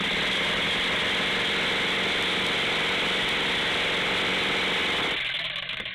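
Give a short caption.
Jackhammer breaking a concrete slab, hammering continuously and stopping briefly a few times.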